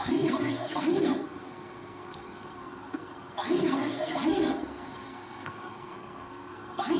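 Motorised XY stage of a ColorScout A+ positioner moving a Ci64 spectrophotometer from patch to patch over a colour chart. Three bursts of motor whine, each about a second long and rising and falling in pitch twice, come about every three and a half seconds, with quieter pauses between them while each patch is measured.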